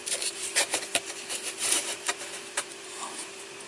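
A small circuit board being handled and set down on cardboard: a string of light, irregular clicks and scrapes over about the first three seconds, then quieter, over a faint steady hum.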